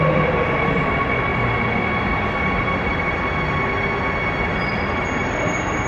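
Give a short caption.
Seoul Subway Line 2 train pulling into the station and slowing toward a stop.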